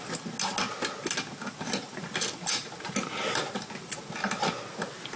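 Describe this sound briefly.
Irregular clicks, taps and rattles of hands working wire and small metal fittings at the bottom hub of a meter socket.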